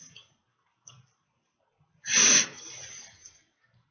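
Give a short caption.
Mouth sounds of a man eating ribs.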